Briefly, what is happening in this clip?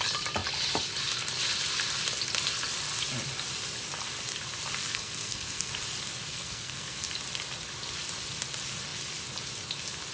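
Minced garlic sizzling in hot oil in a wok while a spatula stirs it, with scattered clicks of the spatula on the pan. The sizzle is loudest as the garlic goes in and eases off gradually.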